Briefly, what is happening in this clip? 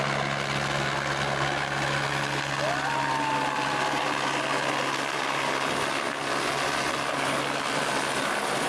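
A light helicopter flying past close by, its rotor and engine running loudly and steadily.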